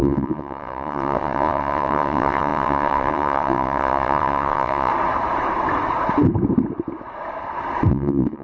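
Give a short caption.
Underwater sound of a swimming pool, heard from a camera below the surface.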